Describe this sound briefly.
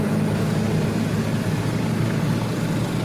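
Steady low drone of a running engine, even throughout.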